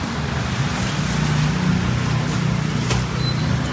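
Motor vehicle engine running with a steady low hum over street traffic noise. A brief faint high beep comes near the end.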